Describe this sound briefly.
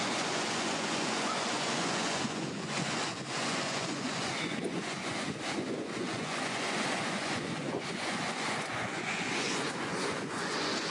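River in flood: fast, muddy floodwater rushing, a steady dense roar of water, with wind buffeting the microphone.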